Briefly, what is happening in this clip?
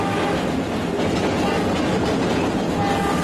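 Air horn of EMD GP38 diesel locomotive 7706 heard from inside its cab.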